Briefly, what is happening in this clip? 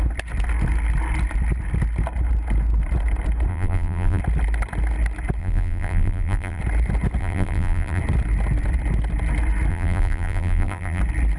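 Mountain bike riding over a rough, grassy trail, heard through a camera carried on the ride: a loud, steady rumble of wind buffeting and jolting on the microphone, with tyre and rattle noise.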